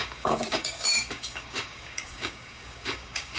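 Metal spoon scraping and clinking in a ceramic rice bowl, with one sharp ringing clink about a second in, followed by faint small clicks and taps.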